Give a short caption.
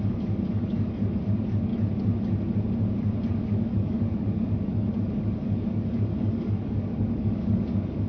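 Steady low mechanical hum that does not change.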